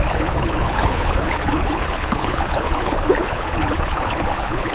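Shallow brook running over rocks: a steady, low rush of flowing water.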